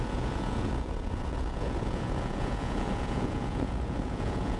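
Motorcycle cruising at about 105 km/h: a steady engine note under a loud, even rush of wind over the rider's helmet-mounted microphone.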